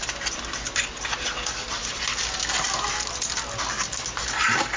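A cardboard playing-card box being opened by hand and the deck slid out and set down: light rustling of paperboard with scattered small clicks and taps.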